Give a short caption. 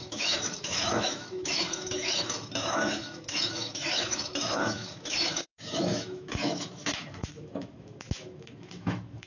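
Raw peanuts rattling and clinking in a metal pan as they are dry-roasted and stirred with a spatula.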